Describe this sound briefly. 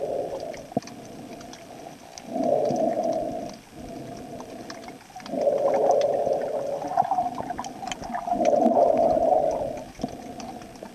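A swimmer's breathing heard underwater.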